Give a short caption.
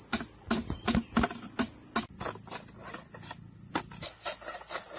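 Machete striking and splitting green bamboo: runs of sharp knocks and clicks as a bamboo tube is cut open.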